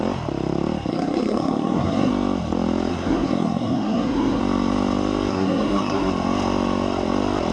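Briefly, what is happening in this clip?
Yamaha WR250 dirt bike engine, heard onboard.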